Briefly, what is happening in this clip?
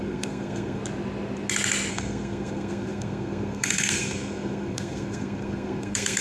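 Disposable endoscopic linear cutter stapler being fired.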